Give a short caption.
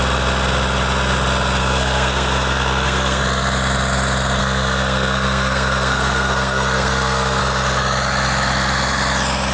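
Sonalika DI 35 tractor's diesel engine running steadily under full load in low-range third gear, dragging a heavy disc implement through loose soil. The new tractor is being run in.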